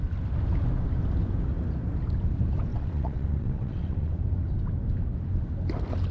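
Wind noise on the microphone over shallow water, with a hooked flounder splashing at the surface about five and a half seconds in.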